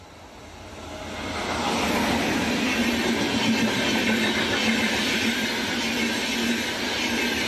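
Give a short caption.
A long train passing close by at speed.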